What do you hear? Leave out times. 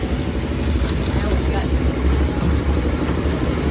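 Steady low rumble of street traffic with faint background voices.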